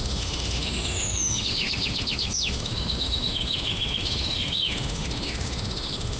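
Several wild birds calling and chirping: quick trills of repeated high notes and a few sharp downward whistles, over a faint low background rumble.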